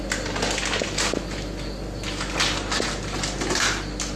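Kitchen handling sounds: a few light clicks and knocks, some with a brief ring, and soft rustling as a plastic packet and bowls are handled on the counter.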